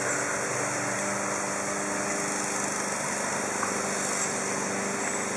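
Honeybee swarm buzzing: a steady, even drone.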